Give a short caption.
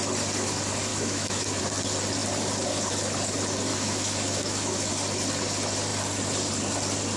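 Marine aquarium running: a steady low pump hum under the even rush and trickle of water circulating through the tank's overflow.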